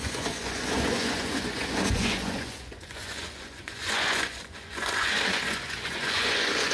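Plastic wrapping, bubble wrap and box packing crinkling and rustling in irregular handfuls as a new exhaust muffler is lifted out of its cardboard box, loudest in the second half.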